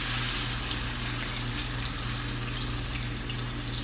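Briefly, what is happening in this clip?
Marinated milkfish (bangus) deep-frying in hot oil in a frying pan: a steady sizzle full of crackling and popping.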